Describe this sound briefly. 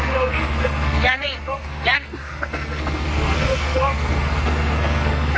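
A vehicle's steady low rumble under several people talking, its level dropping and rising in steps a few times.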